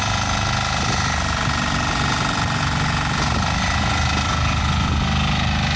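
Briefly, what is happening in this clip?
Floating mini excavator's engine running steadily as the machine digs, with a steady higher whine over the low engine note.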